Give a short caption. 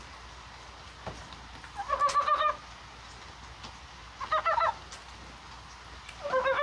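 Korean brown frogs (산개구리, mountain frogs) calling in early-season breeding.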